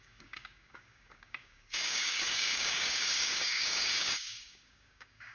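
Compressed-air blow gun giving one burst of about two and a half seconds, a loud even hiss that starts abruptly and tails off, blowing a power steering pump part clean. A few light metal clicks of parts being handled come before and after it.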